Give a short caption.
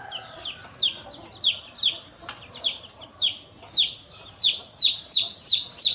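Chicken chicks peeping.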